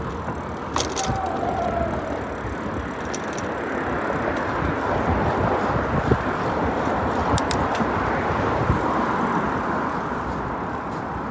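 Mountain bike rolling along a paved sidewalk: a steady rush of riding noise, tyre rumble and wind over the microphone, swelling slightly in the middle, with a few sharp clicks.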